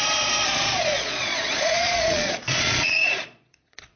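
Cordless drill drilling through a thin metal strap into wood, boring a pilot hole with a thinner bit. The motor whine wavers up and down in pitch as the load changes. It stops briefly, runs again in a short burst, then cuts off about a second before the end.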